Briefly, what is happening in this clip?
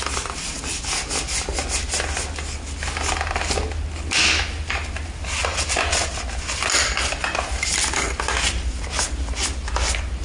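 Hand-cleaning of a plastic-bodied hammer drill: intermittent rubbing and scrubbing.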